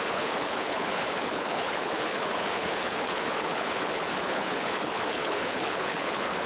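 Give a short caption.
Spring rain falling steadily: an even hiss of rain with individual drops ticking through it.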